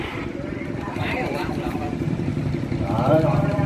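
A small engine running steadily with a rough low hum that grows a little louder about one and a half seconds in. People's voices are heard over it near the end.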